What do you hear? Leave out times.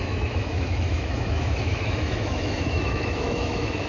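Norfolk Southern double-stack container train rolling past: a steady heavy rumble of the well cars' wheels on the rails.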